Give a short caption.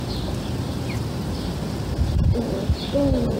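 A dove cooing.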